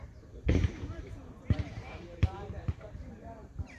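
People talking, unclear, with about five dull thumps at irregular intervals.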